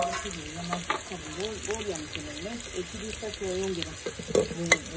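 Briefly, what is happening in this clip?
Diced red onions sizzling in hot oil in an aluminium pot, with many sharp crackles and pops.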